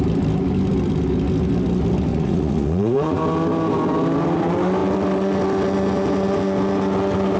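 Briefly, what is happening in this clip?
Drag racing motorcycle engine at full throttle.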